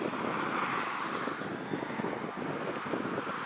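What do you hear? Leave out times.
Wind buffeting the microphone over a steady, distant drone from a light single-engine propeller plane on approach.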